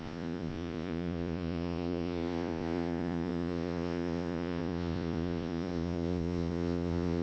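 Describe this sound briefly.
Rough storm-swell surf breaking and washing up the beach, with wind rumbling on the microphone.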